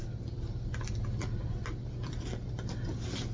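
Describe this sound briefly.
Cut quilt pieces being handled and shuffled.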